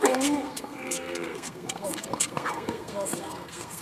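Tennis balls struck by racket strings in a baseline rally, heard as repeated sharp pops, with several short squeaks of tennis shoes on the hard court, the longest about a second in.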